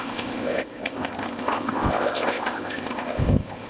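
Water splashing and sloshing as children wade and kick in a shallow stone spring pool, with faint children's voices in the background. Wind buffets the microphone with a low rumble near the end.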